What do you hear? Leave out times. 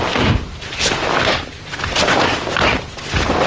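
Two karateka working through a paired kumite form.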